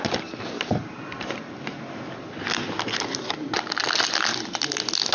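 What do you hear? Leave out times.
A foil trading-card pack wrapper being torn open and crinkled by hand. A few light handling clicks come first.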